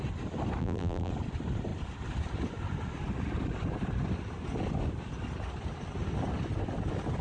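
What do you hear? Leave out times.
Kubota DC70 combine harvester's diesel engine running steadily as it cuts lodged rice, with wind buffeting the microphone in gusts.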